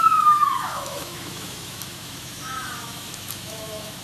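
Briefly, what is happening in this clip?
Sausages sizzling in hot oil in a frying pan, a steady hiss with small crackles.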